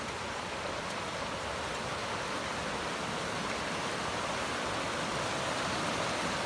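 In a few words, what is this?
water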